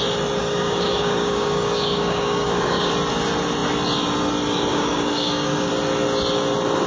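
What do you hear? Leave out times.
Steady low electrical hum over a background hiss: room tone, with no distinct event.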